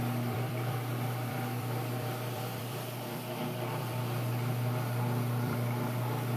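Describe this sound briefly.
Rotary floor machine scrubbing carpet, its electric motor running with a steady low hum.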